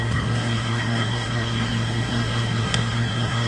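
Steady machine hum with an even hiss and a few fixed high tones, unchanging throughout, with two or three faint clicks.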